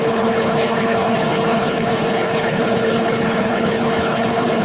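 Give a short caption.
Steady hum with several held tones over a rumble inside a passenger railcar as the train rolls slowly along the tracks.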